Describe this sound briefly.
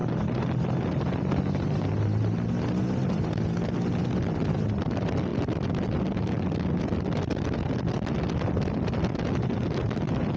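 KTM 1290 Super Adventure's V-twin engine running on the move, its pitch climbing and dropping several times with the throttle, under a steady rush of wind on the microphone.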